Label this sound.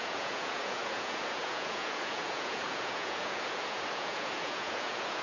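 waterfall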